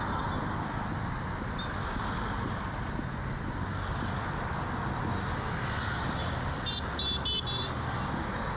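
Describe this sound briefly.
Busy road traffic: motorcycle taxis and cars passing steadily close by.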